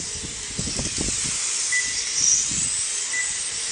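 Electric 1/12-scale RC cars racing on an asphalt track: a steady hissing whir of motors and tyres, with two short high beeps and a few low knocks about a second in.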